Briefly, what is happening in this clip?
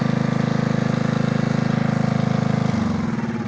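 An old portable generator's small single-cylinder, air-cooled engine runs steadily.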